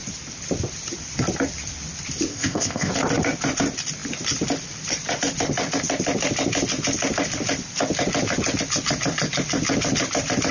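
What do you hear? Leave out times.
Ratchet wrench clicking in quick, even runs with short pauses as bolts are turned in, after a few sharp knocks from parts being handled.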